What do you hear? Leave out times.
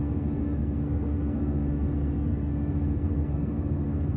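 Steady cabin noise inside an Airbus A319 airliner in flight: the CFM56 jet engines and airflow over the fuselage make a constant low roar with a few steady droning hums, and a couple of faint clicks.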